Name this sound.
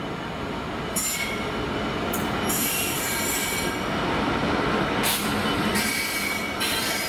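freight train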